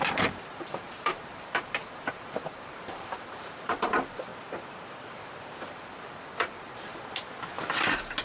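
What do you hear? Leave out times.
Wooden flat-pack camp furniture knocking and clattering as it is unpacked and fitted together.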